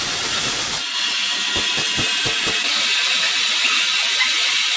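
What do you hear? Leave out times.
Large horizontal band sawmill running through a big log: a steady, hissing mechanical saw noise whose tone changes abruptly a few times.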